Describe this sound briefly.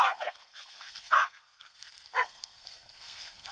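A bull terrier and a smooth fox terrier scuffling through dry leaf litter: bursts of rustling leaves with short barks, yips and whimpers.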